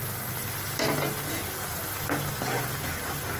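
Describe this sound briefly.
Semolina upma bubbling in a nonstick pan as a plastic spatula stirs it, with frequent sharp clicks and scrapes of the spatula against the pan, while the mixture thickens. A low steady hum runs underneath.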